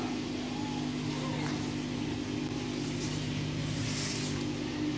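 Samsung WF80F5E0W2W front-loading washing machine running its spin cycle: the drum turning with a steady motor hum. A short meow-like call is heard at the very start.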